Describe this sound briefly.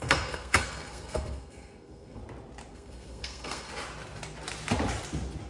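Irregular clicks, knocks and metal rattles from handling a new electric range and its wire oven racks.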